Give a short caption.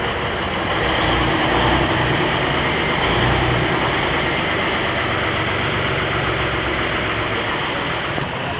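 A heavy truck's engine running steadily.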